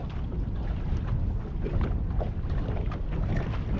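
Wind noise buffeting the microphone aboard a small aluminium boat, with choppy water slapping against the hull in short, irregular splashes.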